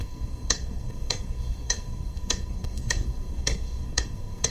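FL Studio 8 software metronome ticking steadily at 100 beats per minute, a little under two sharp ticks a second.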